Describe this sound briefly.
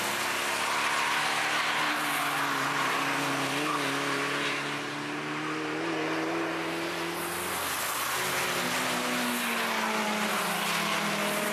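Several cars on a race track driving past one after another, their engines revving hard through a corner. The engine notes overlap and rise and fall in pitch.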